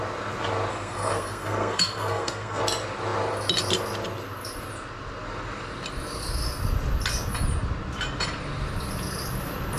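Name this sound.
lathe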